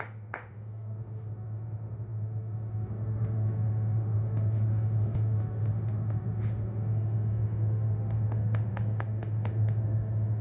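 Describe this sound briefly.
Steady low mechanical hum, loud and unchanging. Now and then there are faint crinkles and clicks from the paper-foil wrapper of a Cornetto ice cream cone being handled and peeled.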